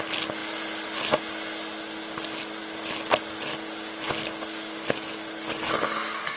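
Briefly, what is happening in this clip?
Vacuum cleaner running, its hose nozzle sucking up a pile of small hard debris from carpet: a steady motor hum under frequent crunching clicks and rattles as bits shoot up the hose.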